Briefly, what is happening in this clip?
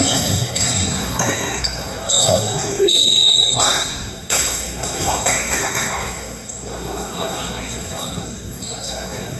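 Basketball game noise in an echoing gym: sneakers squeaking on the hardwood court, the ball bouncing and players calling out.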